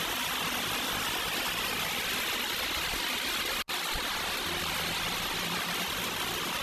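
Steady background hiss with a brief dropout a little past halfway, followed at once by a single short, loud thump.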